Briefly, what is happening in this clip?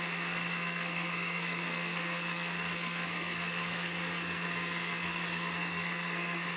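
Countertop blender motor running steadily at its slowest setting, a constant even hum, while olive oil is drizzled in to emulsify Caesar dressing.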